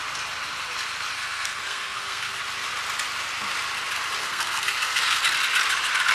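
Battery-powered Takara Tomy Plarail toy train running along plastic track: the steady whirr and clatter of its small motor, gears and wheels, growing louder near the end as it comes close.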